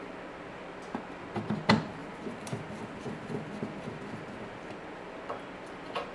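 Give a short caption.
Sparse metal clicks and clinks of a wrench and bolt hardware as a quarter-inch bolt is tightened on a tail-light antenna mount bracket.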